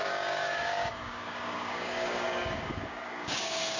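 Sun Joe SPX 9004 electric pressure washer running with a steady whine from its motor and pump. About three and a half seconds in, a loud hiss of water spraying from the wand nozzle starts.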